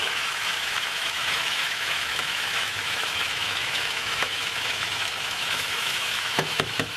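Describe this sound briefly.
Steaks sizzling steadily as they pan-fry in hot oil in a non-stick pot.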